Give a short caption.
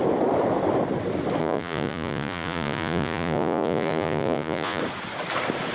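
Water rushing and splashing in an open fibreglass body-slide flume as a rider slides feet-first down it at speed, with wind buffeting the microphone.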